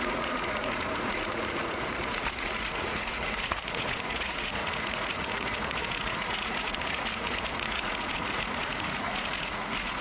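Steady rushing road and wind noise of a bicycle being ridden through a long tunnel, with a single click about four seconds in.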